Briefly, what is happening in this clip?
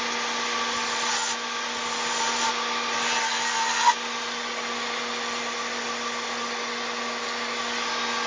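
A turning gouge cutting a spinning cherry-wood blank on a wood lathe, a hissing scrape of shavings coming off.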